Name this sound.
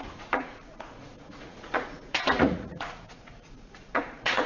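table tennis ball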